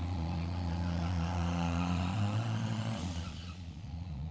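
Drag-racing truck doing a burnout: the engine is held at high revs and climbs steadily in pitch while the rear tyres spin and hiss against the track, then the revs drop off a little over three seconds in.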